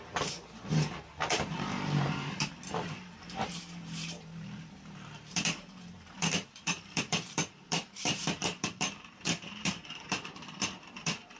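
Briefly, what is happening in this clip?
Two Beyblade Burst spinning tops, Kolossal Fafnir and Odax, clacking against each other and the plastic stadium as they spin.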